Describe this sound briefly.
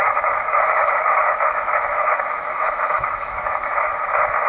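Transceiver speaker playing 40-meter band static in single sideband: a steady, narrow hiss with faint crackles as the receiver listens for replies to a CQ call.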